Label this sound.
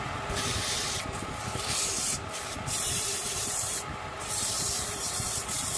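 wood lathe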